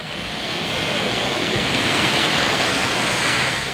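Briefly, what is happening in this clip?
A small wave breaking and washing up a sandy beach.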